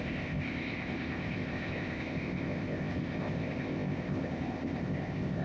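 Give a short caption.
Steady running noise of a moving train heard from on board, even throughout.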